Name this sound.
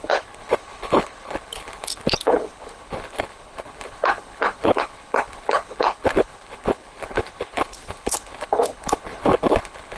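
pop-it toy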